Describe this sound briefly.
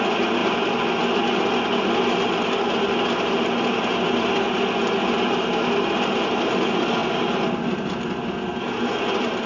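MX210V mini lathe running while a parting tool cuts into a workpiece spinning in an ER32 collet chuck.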